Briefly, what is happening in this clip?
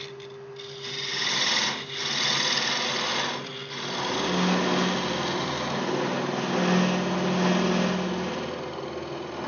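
Wood lathe spinning with a steady motor hum while a flat scraper cuts a small jarrah lidded box, a continuous scraping hiss broken by a few brief gaps where the tool lifts off.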